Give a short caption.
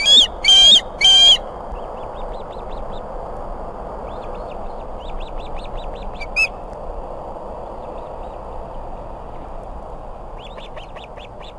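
Ospreys at the nest calling in quick series of sharp, high whistled chirps, in three bursts with fainter chirping between them.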